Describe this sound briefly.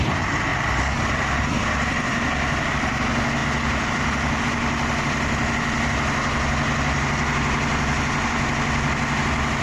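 Heavy truck diesel engine idling steadily.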